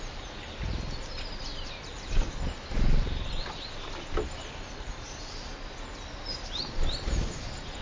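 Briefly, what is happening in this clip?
Small songbirds chirping and calling in quick, high twitters throughout, with scattered low thumps and bumps.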